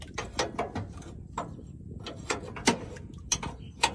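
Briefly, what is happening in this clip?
Irregular metallic clicks and clanks as the linkage and frame of a tractor's spiral-drum paddy implement are handled and adjusted, over a steady low rumble.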